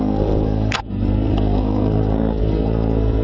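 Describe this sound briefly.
Enduro dirt bike engine, heard from on board, revving up and down over and over as it rides a rough trail.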